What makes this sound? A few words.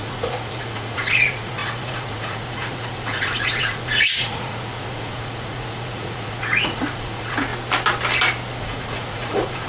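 water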